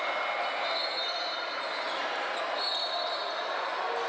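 Gym during a basketball game: a steady din of crowd voices and shouting, echoing in the hall.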